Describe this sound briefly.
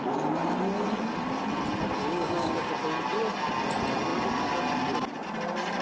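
Whirring of a tower-jump cable descent rig, its pitch rising and falling over and over as the rider's speed changes, with wind rushing past the microphone and scattered clicks from the mechanism.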